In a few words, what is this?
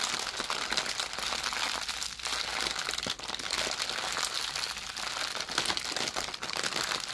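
plastic bag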